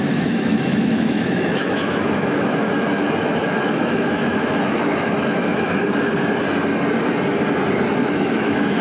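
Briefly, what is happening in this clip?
Steady, loud roar of a fire-fed wok stove burning under a wok while a cook stirs with a ladle.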